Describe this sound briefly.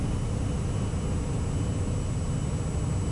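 Daher TBM 910's Pratt & Whitney PT6A-66D turboprop at takeoff power during the takeoff roll, heard from the cockpit as a steady drone with thin high tones over it.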